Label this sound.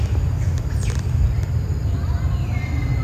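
animal calls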